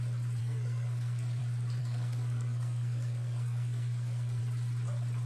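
AQQA electric aquarium gravel vacuum running, its pump giving a steady low hum while water pours and trickles as it sucks tank water and debris out of the gravel.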